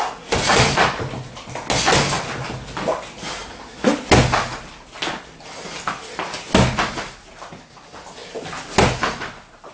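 Strikes landing on a BOB XL freestanding mannequin punching dummy: six hard thuds about two seconds apart, with lighter knocks between them, ringing in a small room. A brief rasping noise comes just before the first hit.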